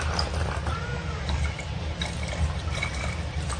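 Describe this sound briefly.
Liquid pouring through a plastic funnel into a plastic bottle.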